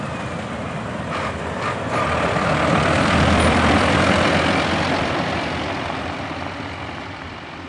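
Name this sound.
snowplough truck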